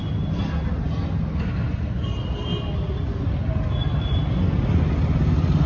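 Ford 3600 tractor's engine idling with a steady low throb, getting a little louder near the end.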